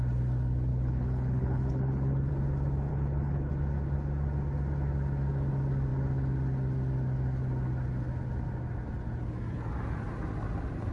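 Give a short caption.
Car engine and road noise heard from inside the cabin while driving.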